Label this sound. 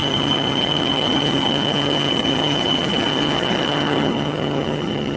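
diesel locomotive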